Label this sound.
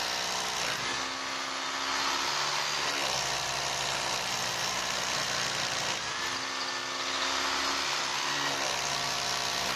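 drill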